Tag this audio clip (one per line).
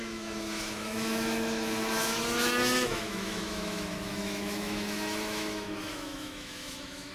field-recording
motor-sports
recreation
snowmobile-trail
snowmobiles
winter